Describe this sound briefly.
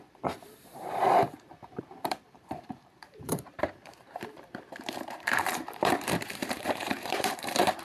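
A cardboard hockey-card blaster box being torn open by hand and the packs pulled out.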